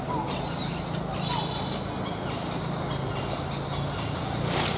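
Outdoor ambience with a steady low hum and a few faint high chirps, then loud rustling of dry leaves and grass starting near the end.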